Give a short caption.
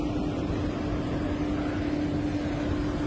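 Fire engine running steadily, feeding its hose lines.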